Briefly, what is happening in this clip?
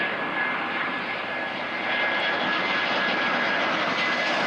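Airbus A320-214's two CFM56 turbofan engines on final approach.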